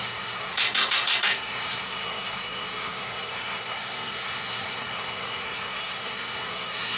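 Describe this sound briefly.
Steady fan-like background noise throughout.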